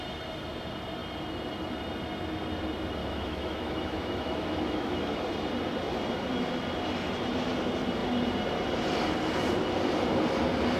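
Taipei Metro Bannan line train approaching slowly, its running noise growing steadily louder, with a steady high whine over it.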